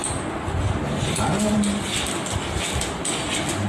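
Handheld Y-shaped vegetable peeler scraping the skin off a green mango in repeated short, irregular strokes.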